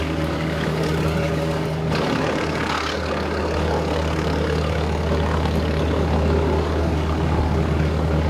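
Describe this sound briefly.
Woodland Mills WC46 PTO-driven wood chipper running off a compact tractor while chipping fed branches: a steady machine drone from the tractor engine and spinning flywheel, with a rough grinding rasp of wood being cut.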